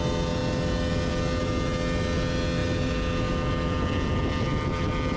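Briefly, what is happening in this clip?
Motorcycle engine running at a steady pitch while cruising at speed.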